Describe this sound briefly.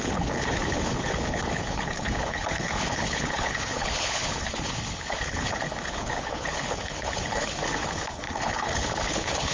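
Fat-tire mountain bike rolling along a dirt trail covered in dry fallen leaves: a steady rumble of tyre and ride noise with many small clicks and knocks from the bike over the rough ground.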